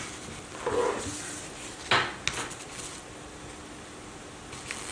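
A few faint clicks and light taps from a soldering iron touching up a solder seam on a copper-foiled stained glass piece, the sharpest about two seconds in. A faint steady hum runs underneath.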